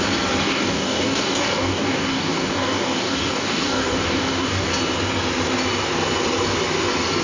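Robot vacuum running: a steady whir of its suction fan and brushes, with a few faint clicks.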